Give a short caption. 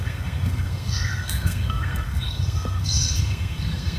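Wild birds calling.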